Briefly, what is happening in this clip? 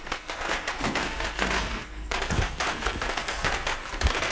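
A string of firecrackers going off in rapid, irregular crackling bangs.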